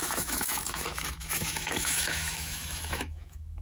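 Paper envelope being torn open by hand: paper tearing and rustling, busiest in the first second and dying away near the end.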